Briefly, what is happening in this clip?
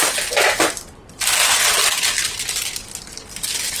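Baking paper crinkling and rustling as it is handled and peeled back off a sheet of rolled pie dough.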